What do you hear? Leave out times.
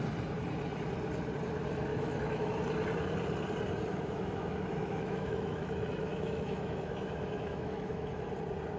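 Diesel train heard from on board: a steady engine hum that slowly grows quieter.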